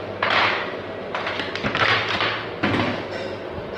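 Cardboard box flaps rustling and scraping against a plastic toy money bank as it is worked out of its box, in several short bursts, the loudest about half a second and two seconds in.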